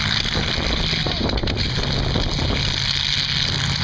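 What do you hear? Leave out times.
Engines of several demolition derby cars running loudly as they manoeuvre, with wind on the microphone.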